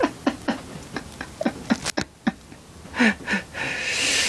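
A man chuckling in short breathy pulses that trail off. A sharp click comes about two seconds in, and a long breathy exhale near the end.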